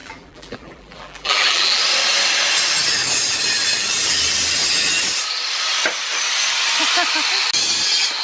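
Angle grinder cutting metal, starting abruptly about a second in and running on loud and steady, with a hissing, high-pitched grinding noise.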